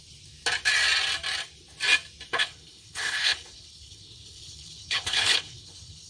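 Five short bursts of metal scraping and rubbing as a gloved hand screws a threaded air-hose adapter into a spark plug hole.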